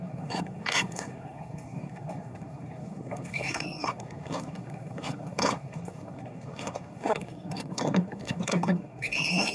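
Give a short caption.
Irregular clicks, taps and knocks of a steel square, tape measure and pencil being set down and moved against pine boards on a wooden workbench while the boards are marked out.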